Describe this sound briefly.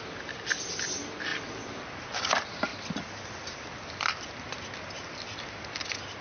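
A kitchen knife knocking on a wooden cutting board as peppers are cut, a few sharp, well-spaced knocks.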